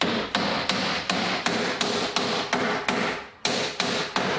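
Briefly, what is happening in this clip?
Mallet blows on a wooden block on top of a veneered MDF carcass, knocking the glued joints together.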